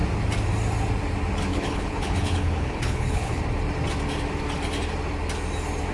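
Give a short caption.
Round-bale wrapper running steadily as it turns a bale of silage and winds white stretch film around it, over the steady drone of the engine driving it.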